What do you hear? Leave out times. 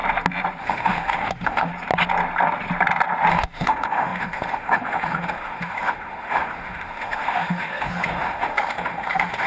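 Water rushing and splashing along the hull of a 505 sailing dinghy under way, a steady wash of noise.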